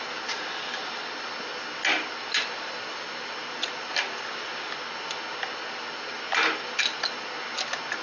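Sharp metal clicks of a spanner wrench against the notched steering stem nut of a Honda VTX1300: about half a dozen scattered clicks, the loudest about six and a half seconds in.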